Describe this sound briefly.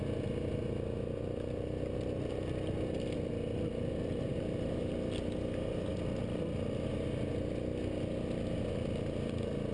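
2014 Yamaha Grizzly ATV's engine running steadily as the quad rides along a trail.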